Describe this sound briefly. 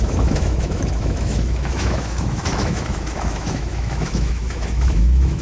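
A 4x4's engine running at low speed, heard from inside the cab, with frequent knocks and rattles of the body and suspension as it drives over a rutted dirt track.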